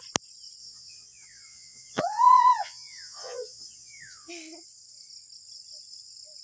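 Steady high-pitched chorus of crickets and other insects, with one loud rising-and-falling call about two seconds in and a few short chirps after it.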